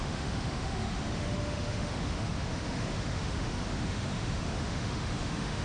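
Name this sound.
waterfall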